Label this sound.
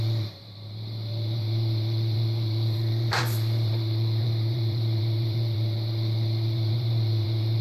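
pottery wheel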